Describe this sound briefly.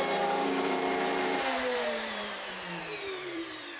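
Table-mounted router running steadily with a dovetail bit.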